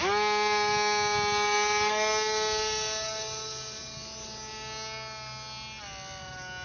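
Electric motor and rear-mounted folding propeller of a WLtoys F959S Sky King RC plane whining at high throttle. It spins up sharply at the hand launch, then fades as the plane climbs away, with the pitch dipping slightly about five and a half seconds in.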